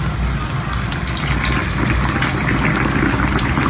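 Hot oil sizzling around a batter-coated bread slice as it fries in a pan, with many small crackles.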